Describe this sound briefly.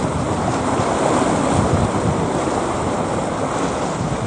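Sea waves washing and wind blowing, with wind rumbling on the microphone: a steady, even wash with no separate splashes or knocks.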